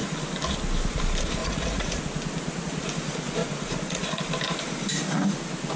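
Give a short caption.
Light scattered clicks and taps of plastic and metal parts as the disassembled Larc M19 BB machine gun's tube and barrel assembly is handled.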